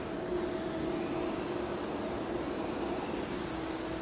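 CNC lathe running: a steady mechanical hum with a held low tone, and faint higher whines that rise and fall.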